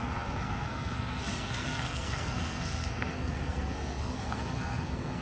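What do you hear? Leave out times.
Street traffic: a car passes on the road.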